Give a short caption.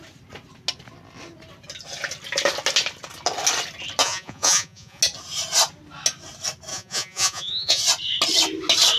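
A spatula stirring and scraping thick duck curry in an aluminium pot, with a run of clinks and knocks against the pot's metal.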